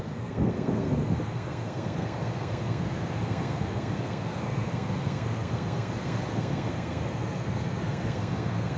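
Wind rushing over the microphone, a steady low rumbling noise, which cuts out abruptly for a moment near the end.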